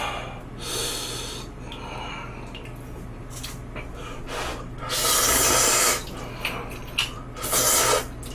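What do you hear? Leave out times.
A man eating very spicy Buldak fire noodles.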